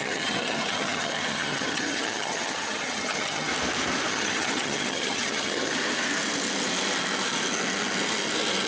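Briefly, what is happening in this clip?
OO gauge model steam locomotive and coaches running on the layout track.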